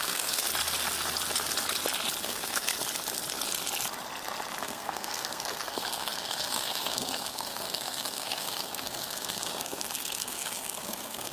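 Eggs and maple sausage sizzling in a hot non-stick pan over a small wood-burning camp stove. The steady frying hiss drops suddenly in level about four seconds in, then carries on.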